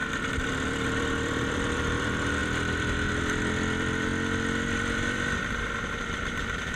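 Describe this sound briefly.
Motor scooter engine running on the move.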